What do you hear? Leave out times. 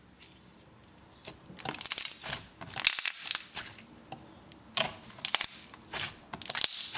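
Thick, creamy slime being squeezed, stretched and folded by hand, giving irregular sticky crackles and little pops.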